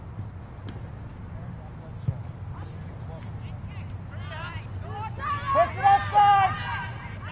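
Low outdoor field background with a single short knock about two seconds in. In the second half come several high-pitched shouting voices, overlapping and loudest near the end, typical of young players and sideline spectators yelling during play.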